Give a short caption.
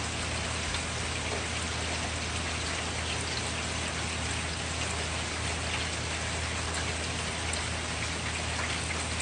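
Steady rain falling at night, a constant hiss of many small drop patters, over a steady low hum.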